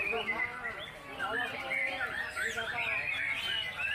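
Many caged songbirds singing at once: a dense tangle of quick rising and falling whistles and chirps, over a murmur of crowd voices.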